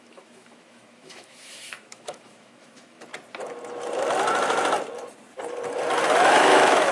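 Electric sewing machine stitching a seam through quilt block fabric in two runs with a short stop between, the first about three seconds in and the second about five seconds in. Each run speeds up and eases off. Before the first run there are only a few faint clicks.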